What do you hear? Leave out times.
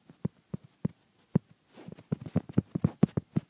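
Fingertips tapping and drumming on a hard tabletop close to the microphone.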